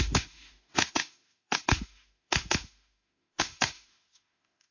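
Semi-automatic .22 LR mini rifle firing five quick double-taps: ten sharp cracks in pairs, each with a short ring after it.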